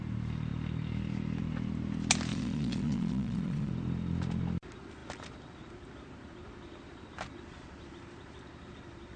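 A small engine running steadily, which cuts off suddenly about halfway through. After it come a few faint clicks and knocks.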